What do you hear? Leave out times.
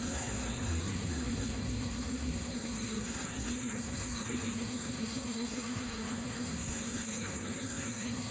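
Compressed-air gravity-feed spray gun hissing steadily as it sprays paint, with a steady low hum underneath.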